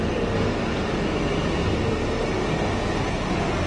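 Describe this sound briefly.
BelAZ-75710 mining dump truck's twin diesel engines running steadily under load as the giant truck drives on a haul road.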